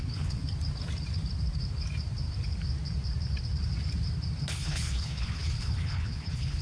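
Insects chirping in a steady high, finely pulsing trill, over a low rumble, with a brief rustle about four and a half seconds in.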